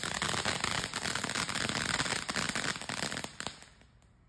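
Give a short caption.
Ground fountain firework spraying sparks, giving off a dense, rapid crackling with a hiss.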